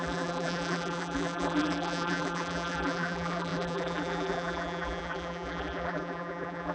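Onboard sound of an AXN Clouds Fly FPV model plane: steady motor-and-propeller whine over wind rush. About three seconds in the motor's pitch falls away as it throttles down on the landing approach, and near the end a quick rattle of knocks comes as the plane touches down in the grass.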